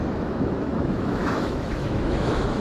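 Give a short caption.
Sea waves breaking on a rocky shore, with strong wind buffeting the microphone.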